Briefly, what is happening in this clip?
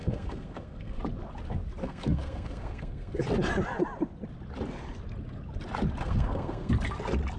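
Wind buffeting the microphone and water lapping at a small fishing boat, with irregular knocks and splashes as perch are handled over the boat's live well.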